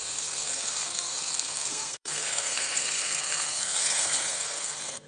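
Water pouring in a stream into a cooking pan onto ground coconut paste for a kurma, a steady splashing hiss. It breaks off for an instant about two seconds in and stops near the end.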